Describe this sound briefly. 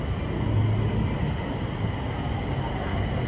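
Steady low rumble of a moving vehicle heard from inside the cabin, with a faint steady hum.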